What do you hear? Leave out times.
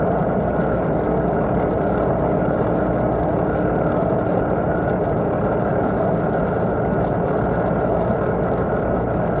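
John Deere CTS rice combine running steadily under harvesting load, heard from its header: a constant engine-and-machinery drone with a few steady tones over it, as the reel and auger take in the rice.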